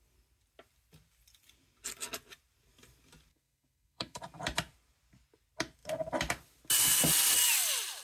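Cordless drill running for about a second and a half as it bores a small hole in the edge of a wooden box, its whine falling as it stops. Before it, a few light clicks and knocks of tools and wood being handled.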